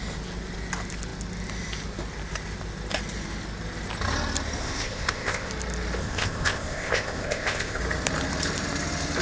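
A steady low engine hum, growing louder about three and a half seconds in and easing back a few seconds later, with scattered light clicks.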